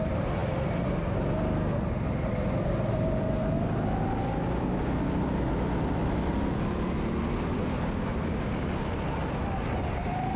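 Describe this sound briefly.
Go-kart engine running.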